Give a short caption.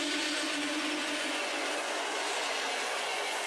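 PKP EP07 electric locomotive pulling a passenger train away from a station and passing close by.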